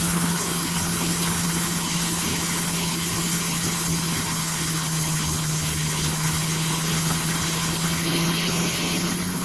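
Tata tipper truck's diesel engine running steadily with a strong, even hum while its hydraulic hoist tips the loaded bed. Gravel slides out of the tipper body onto the pile as a continuous rushing hiss.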